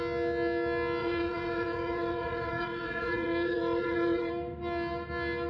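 Diesel locomotive air horn held in one long, steady chord of several notes as the train approaches, wavering and dipping briefly about four and a half seconds in.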